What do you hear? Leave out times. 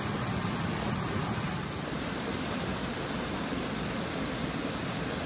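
Small mountain creek cascades: water pouring and splashing over rock ledges in a steady rush.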